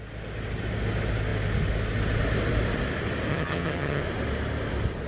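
Wind buffeting the microphone: a steady low rumble under a broad hiss, fading in at the start.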